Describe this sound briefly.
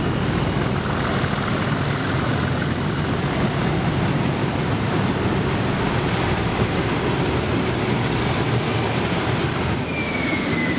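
Two English Electric Class 37 diesel locomotives, each with a turbocharged V12, running hard as the train pulls away, a loud, steady engine noise.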